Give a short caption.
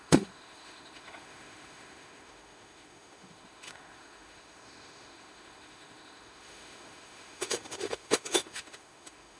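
Sparse sharp clicks and knocks of a hex key and metal bike parts as a BMX bike's handlebar and stem are fitted and tightened.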